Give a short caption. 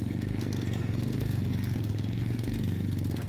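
Motorcycle engine running while riding along a rough dirt road, its note easing off and picking up again several times as the throttle is worked.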